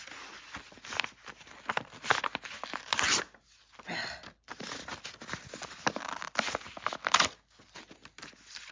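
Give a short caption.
Printed paper VHS cover insert being torn apart and crumpled by hand.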